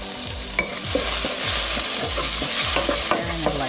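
Shrimp, onion, garlic and ginger sizzling in hot oil in a frying pan, with a wooden spoon scraping and clicking against the pan as the food is stirred; the clicks come more often in the second half.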